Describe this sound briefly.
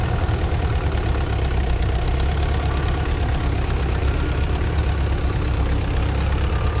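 1961 International Harvester B250's 2.4-litre four-cylinder diesel engine running steadily under load while the tractor pulls a two-furrow trailed plough.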